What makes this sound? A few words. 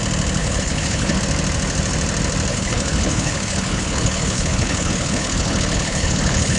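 tractor engine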